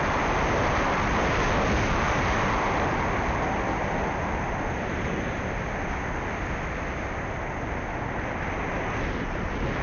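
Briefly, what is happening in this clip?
Steady rush of airflow and the whine of the electric brushless motor and propeller of a small RC foam plane, picked up by the camera riding on the airframe.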